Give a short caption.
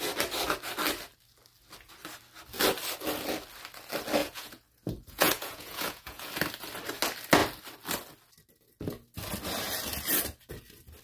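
Plastic stretch wrap and foam packing being cut with a utility knife and pulled apart by hand: irregular bursts of crinkling and tearing, with short pauses in between.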